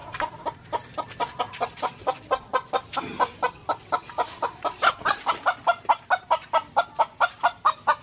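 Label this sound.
chicken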